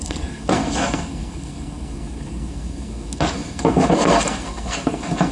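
Handling noise of two smartphones, a Sony Xperia XZ and Xperia Z5, being shifted in the hands and brought together edge to edge: a few soft clicks and taps, one about half a second in and a cluster around three and a half to four and a half seconds in, over a low room hum.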